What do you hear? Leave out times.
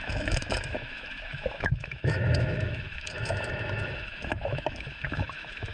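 Seawater sloshing and gurgling in irregular surges, with scattered sharp clicks and knocks.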